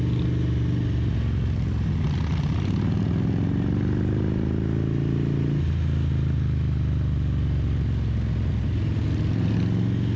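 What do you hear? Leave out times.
2003 Harley-Davidson Road King's fuel-injected Twin Cam 88 V-twin running hard on the road.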